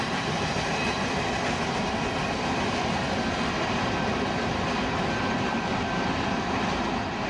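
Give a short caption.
Freight train of boxcars and tank cars rolling past, a steady noise of steel wheels running on the rails.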